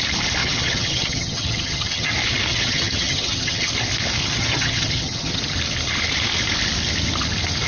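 Water pouring from the discharge outlet of a late-19th-century water engine, the water-powered motor once used to pump organ bellows, and splashing onto grass in a steady stream.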